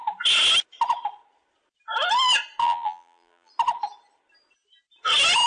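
Trapping lure recording of greater coucal and frog calls: three loud, harsh calls about half a second long, with short clipped notes between them. It is played to draw coucals to a trap.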